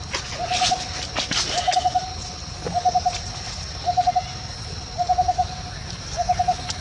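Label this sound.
bird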